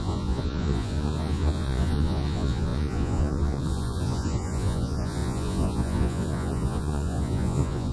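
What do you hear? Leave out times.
Large band saw running steadily, its blade ripping a neem wood beam lengthwise, a low, even machine noise throughout.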